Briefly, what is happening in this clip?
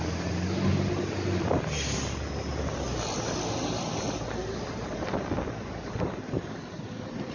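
A motor vehicle driving along a city street, heard from on board, with running road noise.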